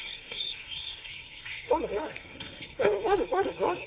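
A dog barking in short yelps: a couple about two seconds in, then a quick run of several in the last second. Faint bird chirping goes on throughout.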